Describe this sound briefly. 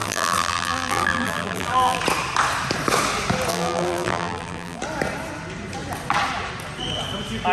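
Pickleball rally.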